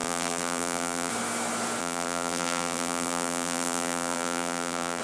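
A steady, unchanging hum with an even hiss over it, like a running fan or motor.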